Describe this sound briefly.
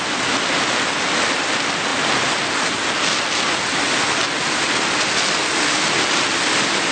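Steady rushing of airflow over the onboard camera microphone of an FPV model aircraft in flight, mixed with the noise of its motor and propeller.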